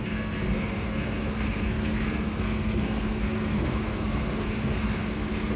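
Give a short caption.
Passenger train coach rolling slowly along the track, a steady running rumble with a constant hum over it.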